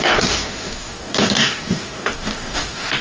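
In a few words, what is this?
Lego bricks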